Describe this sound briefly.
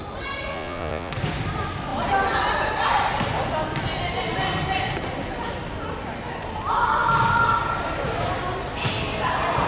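Indoor basketball game in play: the ball bouncing on a wooden court, sneakers squeaking briefly, and players' voices calling out, all echoing in a large hall.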